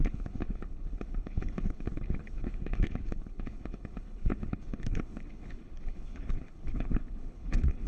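Scuffing, knocking and rubbing of someone crawling through a narrow earthen tunnel with the camera held close, in irregular bumps and scrapes, with one louder knock near the end.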